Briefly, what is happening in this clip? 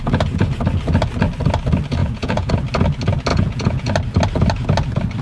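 Car engine idling, heard from inside the cabin, with a rapid, irregular knocking rattle.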